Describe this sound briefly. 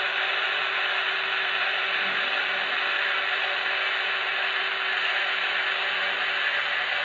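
H0-scale model electric locomotive (Electrotren RENFE 269) running along the track, a steady mechanical whir of its motor and wheels on the rails.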